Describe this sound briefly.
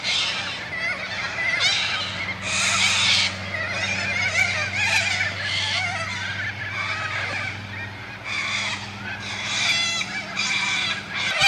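A flock of corellas calling, many calls overlapping without a break.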